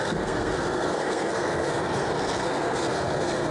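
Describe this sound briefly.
Backyard metal-melting furnace running with a steady rushing roar while aluminium melts in its crucible, with faint scraping ticks from a steel skimmer stirring the melt.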